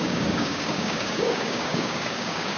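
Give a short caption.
Steady rain falling.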